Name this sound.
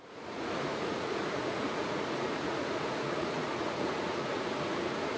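stream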